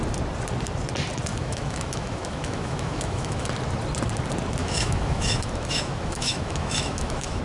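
Large knife blade shaving bark off a green sapling, a run of short scraping strokes about two-thirds of the way through, over the sharp crackle and pops of a wood campfire.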